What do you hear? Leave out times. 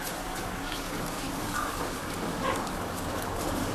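Domestic chickens clucking and calling.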